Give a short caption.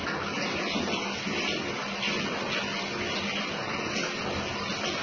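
Tap water running steadily.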